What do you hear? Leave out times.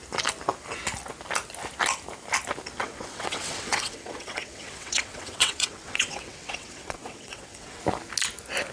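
A person eating by hand, chewing and biting crunchy food.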